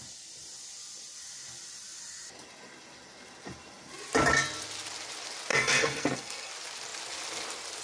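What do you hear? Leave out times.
Cookware knocking and clattering while a pan lid is handled: a few sharp knocks.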